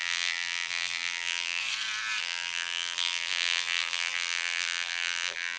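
Taurus mini portable electric foil shaver buzzing as it is run over the chin and upper lip. Its pitch dips and recovers again and again as the head is pressed against the skin and stubble. There is a short click near the end.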